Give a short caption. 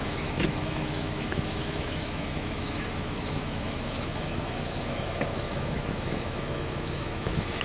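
A faint, steady high-pitched chorus of insects in summer vegetation around a lake, even throughout. There are a few faint clicks.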